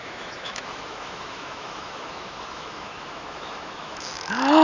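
Spinning reel cranked steadily as a blade bait is retrieved, with one sharp click under a second in. Near the end a splash as a long-nosed gar hits the lure right at the bank, followed at once by a man's short startled exclamation.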